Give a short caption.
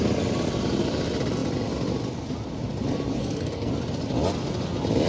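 Several motoball motorcycles idling and having their throttles blipped, the overlapping engine notes repeatedly rising and falling in pitch.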